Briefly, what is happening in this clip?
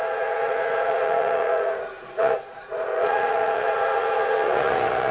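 Chime steam whistles on steam locomotives 3254 and 2317, blown in long held blasts. Several tones sound together as a chord.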